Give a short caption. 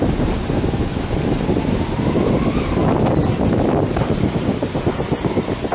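Heavy wind noise buffeting the microphone of a moving action camera, a loud, uneven low rumble, with scattered short knocks and rattles.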